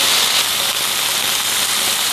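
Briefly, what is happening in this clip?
Chicken pieces frying in a pan give a loud, steady sizzle while they are stirred with chopsticks.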